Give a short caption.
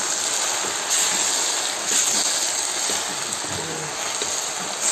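Saluyot (jute mallow) leaves frying in hot oil: a steady sizzle with scattered sharp crackles and pops.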